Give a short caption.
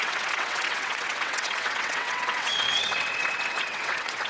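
Arena audience applauding.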